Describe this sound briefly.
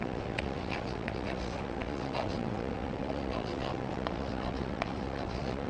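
Chalk writing on a blackboard: irregular short taps and scratches as the letters are formed, over steady background noise.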